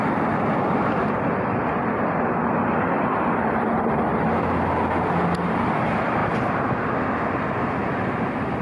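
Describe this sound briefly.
Street traffic: cars passing on a multi-lane road, a steady rush of tyres and engines that swells and eases as vehicles go by.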